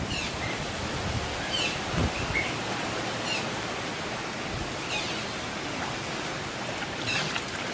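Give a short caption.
Repeated short, high chirps that slide downward in pitch, typical of Asian small-clawed otters calling restlessly before feeding, over a steady wash of pool water.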